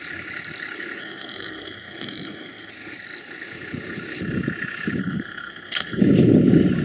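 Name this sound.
vehicle, insects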